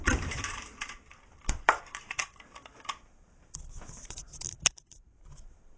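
Freezer door pulled open with a metal spring-balance hook: a thump, rattles and sharp clicks as the magnetic seal lets go and the hook and scale jostle. The clicks come near two seconds and again about five seconds in. The seal holds harder than usual because the air let in has chilled and contracted inside the freezer.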